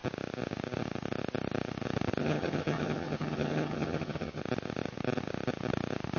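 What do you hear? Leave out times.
Car engine running at idle, a steady loud mechanical noise.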